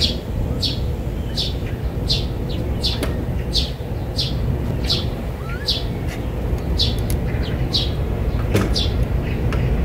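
A small bird calling outdoors: one short, high chirp repeated about every two-thirds of a second, growing sparser near the end, over a faint low rumble.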